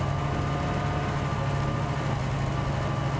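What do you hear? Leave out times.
Arctic Cat snowmobile engine running at a steady pace while under way, a constant low drone.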